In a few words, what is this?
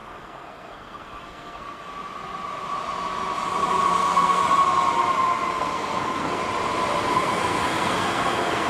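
electric train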